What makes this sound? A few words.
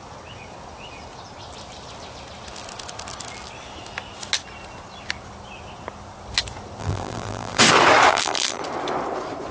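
shotgun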